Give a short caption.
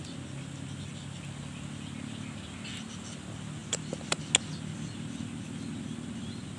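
A low, steady engine hum running throughout.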